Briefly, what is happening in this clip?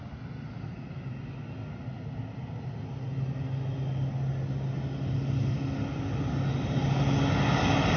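Aircraft passing.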